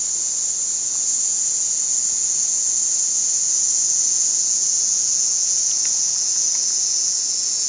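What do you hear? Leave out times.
Cicadas singing in a steady, unbroken chorus: a loud, even, high-pitched buzz that never pauses.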